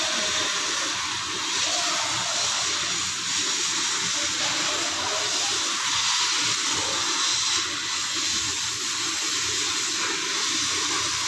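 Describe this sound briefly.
CNC laser cutting machine cutting through metal plate, with a steady hiss from the assist-gas jet at the cutting nozzle.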